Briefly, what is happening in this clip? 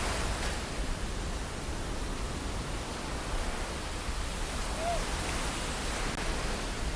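Surf breaking on a sandy beach: a steady wash of waves that swells several times as sets come in, with wind rumbling on the microphone.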